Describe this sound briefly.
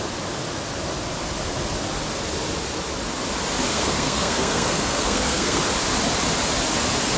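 Waterfall pouring into a rock pool: a steady rush of falling water.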